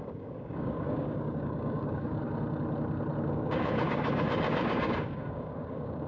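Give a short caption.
Tank engines running as the tanks move across open ground: a steady low hum.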